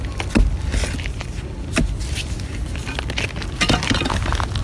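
A metal blade digging into hard, cracked dry mud: two sharp knocks about a second and a half apart, then a few quicker clicks, with faint crumbling and scraping of broken clods between them.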